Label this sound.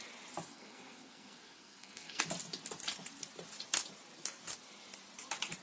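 cat paws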